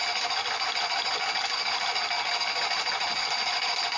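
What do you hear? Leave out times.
Märklin 16051 compound twin-cylinder horizontal stationary steam engine running steadily on live steam, its moving parts making a fast, even mechanical clatter that holds constant.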